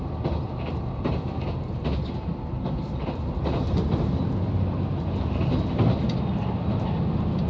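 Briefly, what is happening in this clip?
KiHa 187 series diesel railcar running at speed, heard from inside: the diesel engine drones under repeated rhythmic clacks of the wheels over rail joints.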